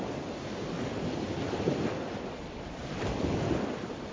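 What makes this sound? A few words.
waves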